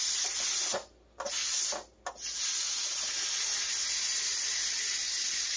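Electric pressure cooker's steam release valve hissing steadily as the pressure is let out by hand (quick release after the rice has cooked). The hiss cuts out twice briefly, about a second and two seconds in, then runs on steadily.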